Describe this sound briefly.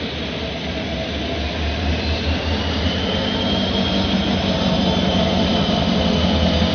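CFR LDE diesel-electric locomotive passing at low speed, its diesel engine running with a steady low drone under a high whine.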